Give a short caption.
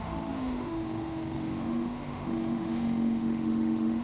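Dual-motor 12 V DC diaphragm pump running under load, its steady hum stepping in pitch a few times as the outlet is squeezed by hand to raise the pressure and current draw. Water hisses as it sprays from the partly closed outlet.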